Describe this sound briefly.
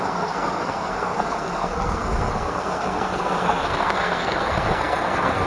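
Small waterfall spilling over a mossy rock ledge into a pool, a steady rushing of water.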